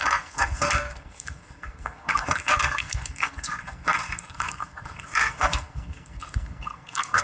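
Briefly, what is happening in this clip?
Water splashing and sloshing in an aluminium basin as hands rub and turn a piece of raw beef to wash it, in irregular bursts.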